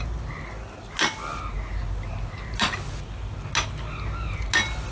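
A metal spoon clinks against a glass bowl four times while scooping food, each a sharp click, the first two with a short ringing after.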